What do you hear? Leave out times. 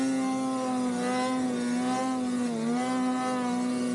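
Naturally aspirated two-stroke twin engine of a Polaris RMK Khaos mountain snowmobile running hard.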